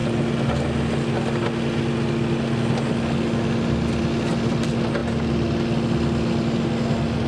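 Kubota KX080-4 excavator's diesel engine running steadily with a constant hum as the machine works a log grapple.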